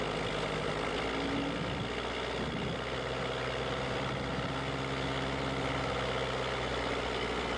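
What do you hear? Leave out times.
GAZ-66 truck's V8 petrol engine revving up and down as the truck churns through deep snow.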